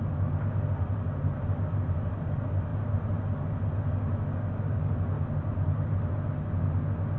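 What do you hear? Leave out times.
Beko front-loading washing machine running in the last minute of its programme, the drum slowly turning and tumbling the laundry with a steady low motor hum.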